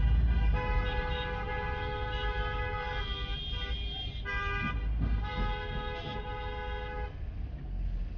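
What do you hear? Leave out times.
Vehicle horns sounding in several long blasts.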